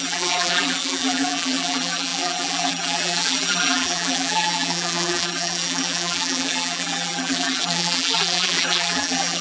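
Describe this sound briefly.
Blade mCP X BL micro collective-pitch RC helicopter in flight: a steady rotor buzz with a high, thin electric-motor whine that wavers slightly in pitch.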